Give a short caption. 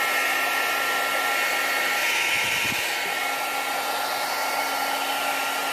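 LURA 1200 W mini travel hair dryer, a small DC motor driving a turbofan, switched on at its first setting.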